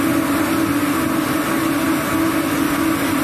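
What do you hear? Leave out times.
Ring spinning frames running: a loud, steady machine drone with a strong low hum and an even hiss over it, unchanging throughout.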